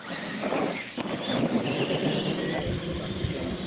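Radio-controlled monster trucks launching off the start line and racing on a concrete floor. A sudden loud burst about a quarter second in gives way to a steady mix of high motor and gear whine and tyre noise.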